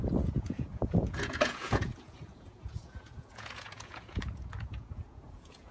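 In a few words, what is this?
plastic sheet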